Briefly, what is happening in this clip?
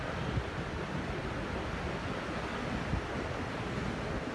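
Steady loud wind rush buffeting the microphone, mixed with road rumble, while riding a motor scooter at about 50 km/h.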